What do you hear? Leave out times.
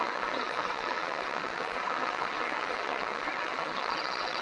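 Small mountain stream running steadily over rocks.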